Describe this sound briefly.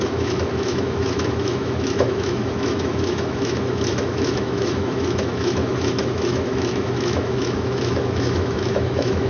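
Washing machine running: a steady motor hum over a low rumble, with a faint, even rhythm from the turning drum and an occasional small click.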